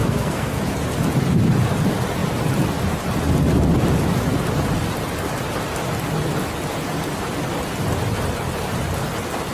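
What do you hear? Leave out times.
Steady rain with several rolls of thunder.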